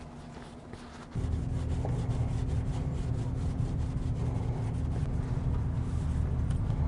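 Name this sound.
cloth rubbing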